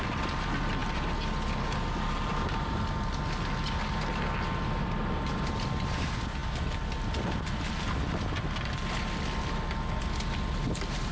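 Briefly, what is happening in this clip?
Crab boat's engine and hydraulic pot hauler running steadily under wind and sea noise while a crab pot is hauled. A steady whine sits over a low hum, with occasional knocks from the gear.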